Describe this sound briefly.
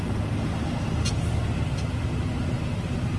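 Semi truck's diesel engine and road noise heard inside the cab while driving.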